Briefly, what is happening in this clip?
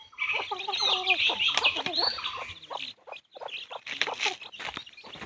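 Birds chirping.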